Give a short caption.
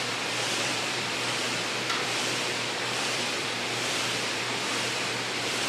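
Air-resistance flywheels of paddling ergometers whirring with a steady rush that swells faintly with each paddle stroke, over a low steady hum.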